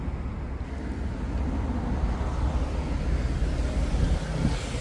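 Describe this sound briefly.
Two Class 14 diesel-hydraulic shunting locomotives running together, their Paxman diesel engines giving a low rumble that rises and falls.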